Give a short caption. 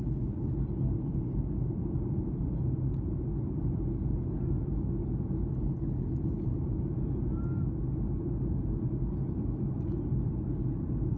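Steady low rumble of jet airliner cabin noise inside a Southwest Airlines Boeing 737 descending toward landing.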